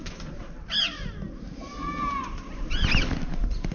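Birds calling: a few short, high, arched chirps and whistles, one about a second in, one around two seconds and a cluster around three seconds. A low rumble comes in near the end.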